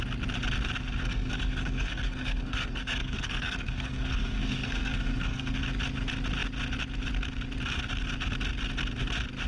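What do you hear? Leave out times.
Cruiser motorcycle engine running steadily at cruising speed, heard from the rider's seat with wind rushing over the microphone.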